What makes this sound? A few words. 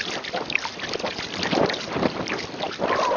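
water splashing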